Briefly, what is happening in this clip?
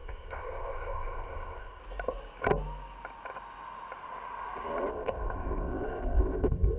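Wind buffeting the microphone and road rumble from a moving bicycle, with a faint steady whine.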